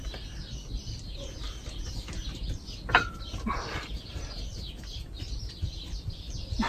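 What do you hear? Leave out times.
Many small birds chirping continuously.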